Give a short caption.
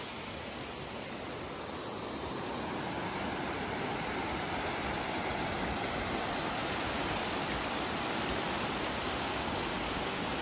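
Okere Falls on the Kaituna River: white water rushing over the falls and rapids, a steady loud wash of water noise. It shifts slightly in tone and level a few times.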